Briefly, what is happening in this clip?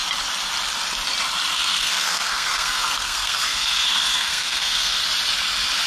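Burger patties sizzling in a cast-iron skillet over a wood fire.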